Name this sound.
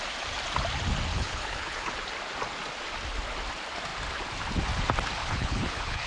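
stream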